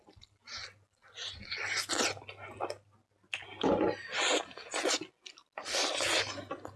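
Chewing a mouthful of rice and chicken curry eaten by hand, in irregular bursts separated by short pauses.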